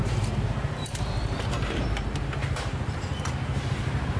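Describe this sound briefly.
A steady low rumble, with scattered clinks and taps of metal utensils against the pot and bowls as a noodle strainer and ladle are worked in a pot of boiling water.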